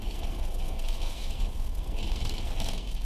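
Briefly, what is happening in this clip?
Volvo B9TL double-decker bus's six-cylinder diesel engine and drivetrain running while the bus is under way, a steady low rumble.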